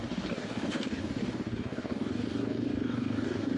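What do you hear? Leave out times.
KTM 500 EXC-F's single-cylinder four-stroke engine running with the throttle opening and closing.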